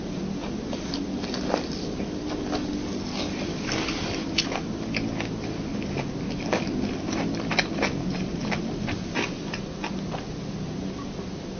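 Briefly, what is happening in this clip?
Close-up chewing of a crisp deep-fried breaded piece, with many small sharp crunches and wet mouth sounds.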